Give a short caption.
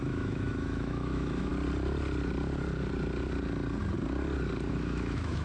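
Enduro dirt bike engine running while riding a trail, its note wavering up and down with the throttle.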